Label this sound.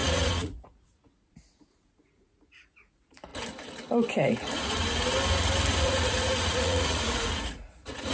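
sewing machine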